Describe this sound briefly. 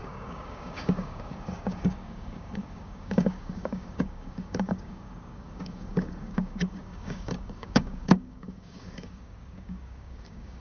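Irregular small clicks and knocks of hands working at a wiring-harness connector, trying to unlatch and pull it free.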